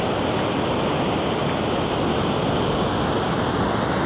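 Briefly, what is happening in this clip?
Steady rush of ocean surf and wind on an open sandy beach.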